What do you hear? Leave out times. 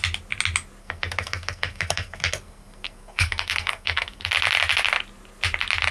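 Typing on a Chilkey ND75 mechanical keyboard with an aluminium case, EF Dopamine Blue switches and a silica gel mount: fast, continuous keystroke clacks in bursts.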